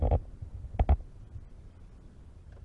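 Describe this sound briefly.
Axial SCX24 micro crawler's small brushed motor and geartrain whining, the pitch rising and dipping as the throttle changes.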